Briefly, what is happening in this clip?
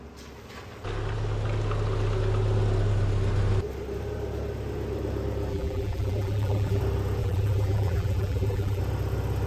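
2010 Subaru Forester's flat-four engine running steadily at low speed as the SUV creeps forward.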